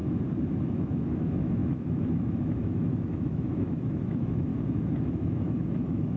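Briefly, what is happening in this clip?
Steady low roar of a Boeing 747's engines and rushing air, heard inside the passenger cabin during the climb after take-off.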